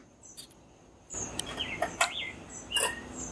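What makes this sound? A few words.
pressure washer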